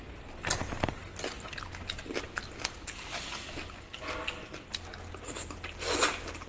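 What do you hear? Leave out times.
A person chewing a mouthful of tteokbokki rice cake, with soft wet mouth sounds and small clicks.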